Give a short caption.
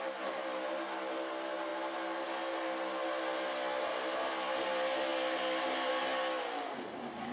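Gas big-block V8 of a pro street pulling pickup revving up and held at high revs under load as it drags a weight-transfer sled.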